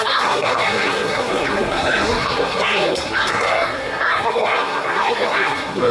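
A crowd of young children talking and shouting at once, many high voices overlapping without a break.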